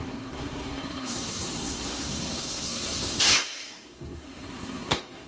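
Compressed air hissing from a tire inflator chuck as a new tire on an alloy mag wheel is inflated, over a steady low machine hum. The hiss starts about a second in and ends in a short, louder blast of air about three and a half seconds in. A sharp click comes near the end.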